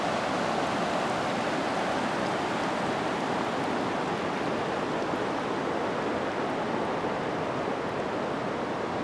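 River water rushing over rocks in a shallow riffle: a steady, even rushing that eases slightly toward the end.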